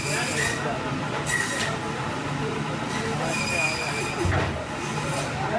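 Steady hum of meat-plant machinery, with brief high metallic squeals and two sharp metal clanks, the louder one near the end.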